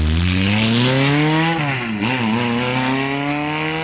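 Racing car engine accelerating hard away on full throttle, its pitch climbing, dropping at an upshift about two seconds in, then climbing again.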